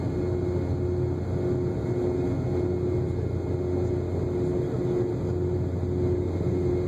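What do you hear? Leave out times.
Cabin noise of a Boeing 717 climbing out after takeoff: the steady drone of its rear-mounted Rolls-Royce BR715 turbofans and rushing air.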